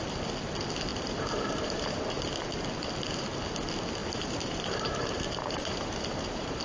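Underwater ambience: a steady hiss with a constant fine crackle of small clicks, and two faint brief tones about one and a half and five seconds in.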